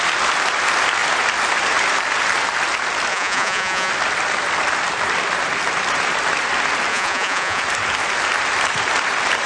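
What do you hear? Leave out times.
Large audience applauding steadily.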